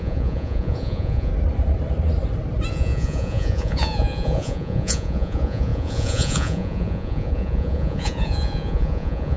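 A cat meowing three times, about two and a half seconds in, about four seconds in and near eight and a half seconds in, the longer later meows falling in pitch. A steady low rumble runs underneath, with a short burst of noise about halfway through.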